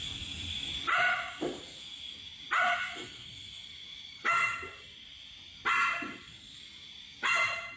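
Small puppy barking, five sharp barks about one and a half seconds apart, over a faint steady high-pitched tone.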